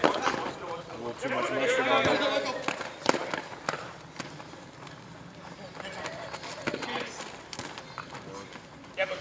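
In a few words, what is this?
soccer players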